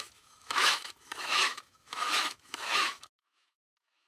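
Paintbrush strokes swished across paper, five in a row about three-quarters of a second apart, stopping a little after three seconds in.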